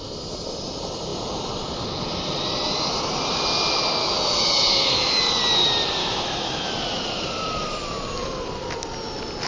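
RC model turbine jet engine whining at high pitch. The whine rises a little and is loudest about halfway through, then falls steadily in pitch over the last few seconds as the turbine spools down.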